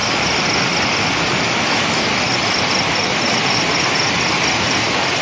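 Floodwater rushing in a fast, churning current: a steady, even rush of water.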